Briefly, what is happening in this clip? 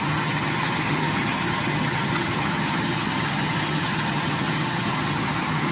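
Hot oil sizzling steadily in a frying pan as milkfish pieces fry.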